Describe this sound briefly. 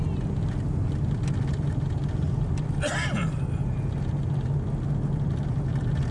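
Steady low road and engine rumble inside a moving car's cabin.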